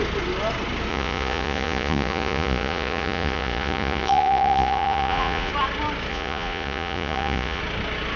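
A steady machine hum runs throughout. About three and a half seconds in, a single sharp metallic clang rings out and fades over about a second.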